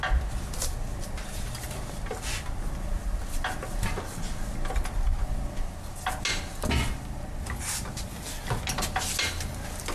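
Scattered knocks and clicks of a metal floor-jack handle being handled and set against the jack, a dozen or so irregular strikes, the loudest about three and a half and six and a half seconds in, over a low steady hum.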